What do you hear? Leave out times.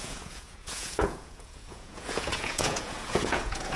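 Handling noise from a plastic tarp and windbreak netting on a metal frame: rustling broken by several sharp knocks and clinks.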